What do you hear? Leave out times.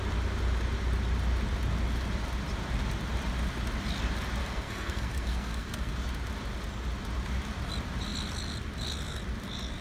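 Steady outdoor rumble and hiss of wind and rough surf.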